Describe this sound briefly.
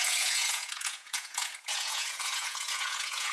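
Kitchen tap running into a glass measuring cup of clams at a stainless steel sink, with the shells clattering and rubbing against each other as they are rinsed.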